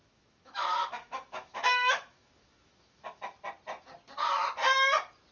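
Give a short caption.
Chicken giving its alarm call over and over.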